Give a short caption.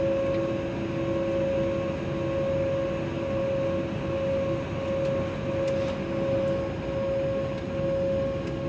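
Steady drone inside a jet airliner's cabin at the gate, an even rumble with two steady whining tones over it and a couple of faint clicks.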